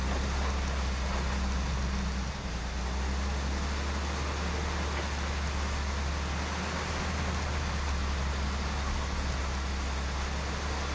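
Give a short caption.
Jeep CJ5 climbing a steep, rocky dirt trail, its engine running steadily in a low drone with an even rushing noise over it.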